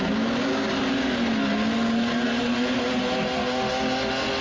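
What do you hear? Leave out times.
Drag-racing cars doing a burnout: engines held at high revs over the hiss and squeal of spinning rear tyres.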